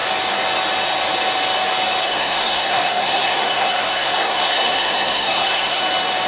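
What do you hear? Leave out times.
Small electric hand mixer running steadily at one speed, its beaters whisking instant cappuccino, sugar and hot water in a small glass into dalgona foam, with a steady whine over the motor noise. It is about three and a half minutes into whipping, and the mixture is slow to foam.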